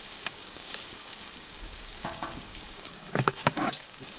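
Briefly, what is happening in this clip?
Wood fire burning, with a steady crackle and hiss and sharp pops.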